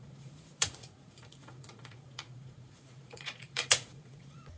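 Scattered clicks and taps of an Össur Rheo Knee XC prosthetic leg being handled and taken off, the sharpest about a second in and a small cluster near four seconds. A faint steady low hum lies under them and stops shortly before the end.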